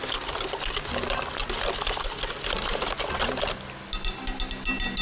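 Wire whisk beating thick batter in a glass bowl: quick, uneven clicking and tapping of the whisk against the glass, a few taps a second. Near the end come sharper, ringing clinks of the wire on the glass.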